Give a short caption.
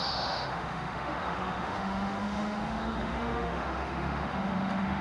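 Spotted towhee singing.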